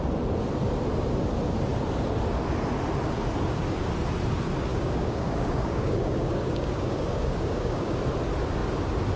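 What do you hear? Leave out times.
Loud, steady rush of running water.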